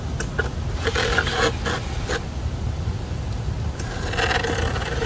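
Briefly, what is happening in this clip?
Axial SCX10 III RC crawler's electric motor and geared drivetrain whining as it climbs over rocks.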